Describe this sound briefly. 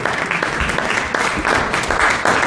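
Audience applauding.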